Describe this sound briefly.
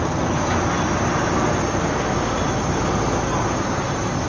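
Volvo B6BLE single-deck bus under way, heard from inside the saloon: steady diesel engine and road noise with a thin high-pitched whine over it. Two brief rattles come in the later part.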